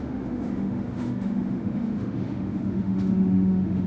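A steady low mechanical hum, like an engine or motor running, that grows a little louder about three seconds in, with a few faint clicks.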